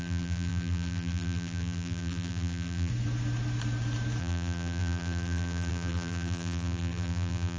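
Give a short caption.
A steady, loud, low mechanical hum that holds one pitch throughout, with a few faint clicks over it.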